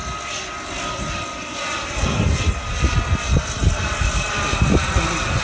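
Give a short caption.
Turbine engine and rotor of a radio-controlled jet helicopter, a scale Airbus EC-135, in flight.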